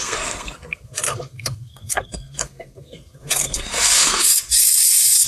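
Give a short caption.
Aerosol can of battery terminal protector spray hissing onto car battery terminals, coating them against corrosion.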